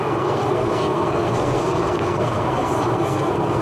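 Steady road noise of a car driving at speed, heard from inside the cabin: an even drone of tyres and engine with no distinct events.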